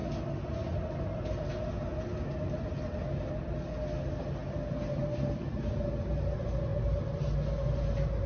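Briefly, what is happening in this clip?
Low, steady running rumble of an E8 series Shinkansen train, heard from inside the car.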